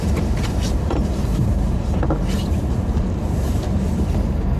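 Steady low rumble of an idling car heard from inside the cabin, with three sharp clicks and knocks in the first half as a child in the back seat takes off his seatbelt and moves about.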